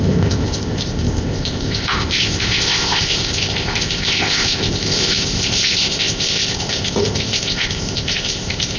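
Water splattering and dripping off a window air conditioner's casing and coils as it is doused with mugs of water, with a sharper splash about one and a half seconds in and again about six and a half seconds in.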